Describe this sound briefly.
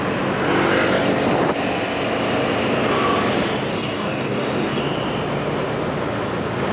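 Steady road noise from riding a motorbike through city traffic: engine drone mixed with the rush of moving air and passing vehicles.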